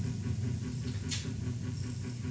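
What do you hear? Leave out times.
Steady low mechanical hum of a room, like a fan or air handler running.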